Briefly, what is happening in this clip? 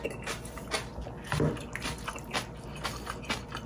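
Close-miked eating of instant ramen with dumplings and egg.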